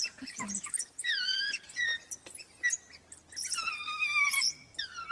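African wild dogs making high-pitched, wavering squeals and twitters, several calls in a row with short chirps between them, typical of the pack begging at a den.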